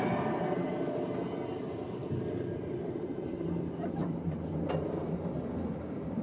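Expedition Everest roller coaster train running along its track with a steady low rumble, and a burst of clattering near the end.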